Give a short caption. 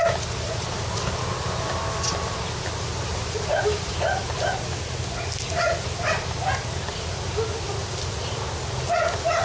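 Five-week-old puppies yipping and giving small high barks while they play-wrestle, the calls coming in short clusters with pauses between.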